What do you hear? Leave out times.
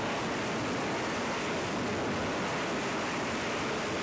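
F-14 Tomcat jet engines on a carrier flight deck.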